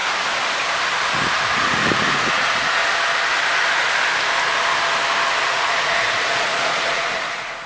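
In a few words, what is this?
outdoor ambience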